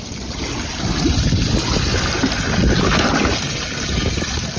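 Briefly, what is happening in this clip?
Water running from the inlet pipe into the boat's live-well tank, a steady trickling and splashing as the tank fills.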